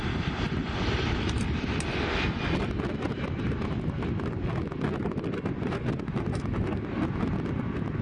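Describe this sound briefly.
Twin Pratt & Whitney PW2040 turbofans of a Boeing 757-232 on landing approach, passing low overhead: steady loud jet noise.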